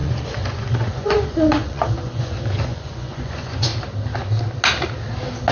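Cardboard toy box being handled, then two sharp clicks near the end as scissors start cutting into it.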